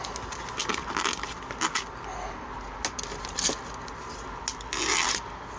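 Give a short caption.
A utility knife slitting and scraping the plastic shrink-wrap on a cardboard card box, with the film crinkling and scattered short clicks and scrapes as the box is handled.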